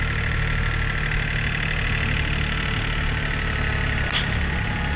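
A golf iron striking the ball: one sharp click about four seconds in, over a steady low background hum.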